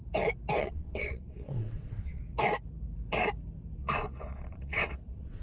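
A child coughing repeatedly: about seven short, separate coughs spread over several seconds.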